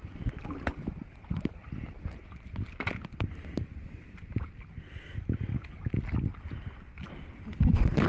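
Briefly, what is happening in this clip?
Inflatable kayak being paddled: irregular knocks and rubbing of the paddle against the hull, with water movement.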